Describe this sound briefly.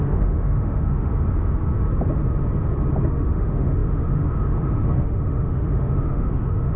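Inside the cabin of a McLaren 720S cruising steadily in seventh gear: a low drone from its twin-turbo V8 and tyres on the road.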